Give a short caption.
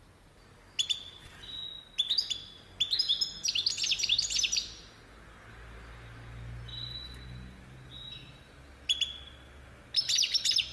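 European goldfinch (carduelis) singing in a cage.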